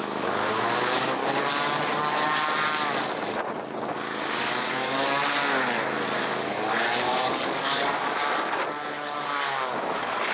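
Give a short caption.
Christy 7186 FC hovercraft running over sand: its engines and propeller give a loud, steady drone.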